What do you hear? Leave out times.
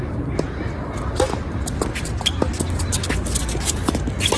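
Tennis rackets striking the ball during a doubles rally: a few sharp pops.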